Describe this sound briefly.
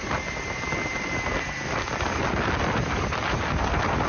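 Mercury 115 outboard running the boat under way, over steady wind and water rush with surging gusts.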